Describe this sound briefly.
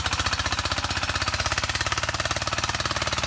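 Single-cylinder diesel engine of a công nông two-axle farm vehicle running with a fast, even chug. The sound changes abruptly several times.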